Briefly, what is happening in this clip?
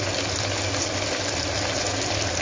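Onion, tomato and green chilli tadka frying in hot oil in an open pressure cooker: a steady sizzle.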